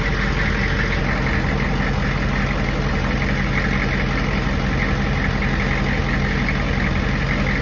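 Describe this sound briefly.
Hummer H1's engine idling steadily, a low even hum with a fast light clatter above it.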